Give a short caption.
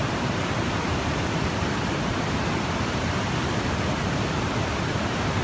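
Steady rushing of flowing water, loud and even, with no breaks.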